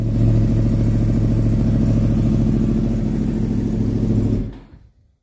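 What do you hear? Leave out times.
2022 Yamaha R1's crossplane inline-four running through an M4 mid-pipe into the stock muffler, with the catalytic muffler box removed.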